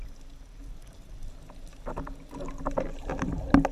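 Muffled underwater sound heard through a camera housing: a low water rumble with scattered clicks and knocks. It grows busier and louder in the second half, with one sharp knock shortly before the end.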